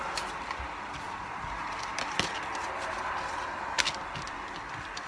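Tarot cards being handled and laid on a table: a few faint taps, about a second or two apart, over a steady background hiss.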